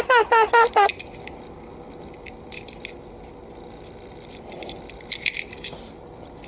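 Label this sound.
squeak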